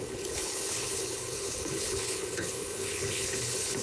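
Shredded boiled chicken sizzling in oil in a stainless steel pan while it is stirred with a spatula. The spatula scrapes and clicks against the pan now and then.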